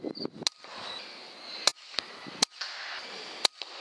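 A rifle firing rapidly, about six sharp shots roughly a second apart, with a rustling noise between the shots.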